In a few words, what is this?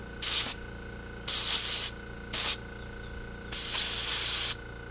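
air blow gun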